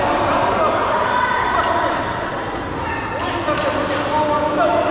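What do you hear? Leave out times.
Badminton rackets striking shuttlecocks, sharp irregular clicks from several games at once, over indistinct chatter echoing in a large sports hall.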